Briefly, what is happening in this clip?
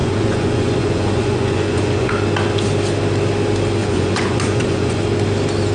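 Steady low machine hum, such as a kitchen appliance or fan running, with a few faint soft ticks from hands pressing and spreading dough on a marble board.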